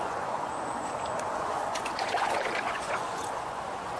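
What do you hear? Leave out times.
A small fish splashing and flapping as it is pulled out of the water on a handline.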